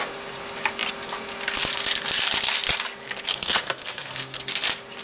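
Wrapper of a 2012 Press Pass football card pack crinkling and tearing as it is opened by hand: a run of sharp crackles, loudest about one and a half to two and a half seconds in, thinning out to scattered clicks before the end.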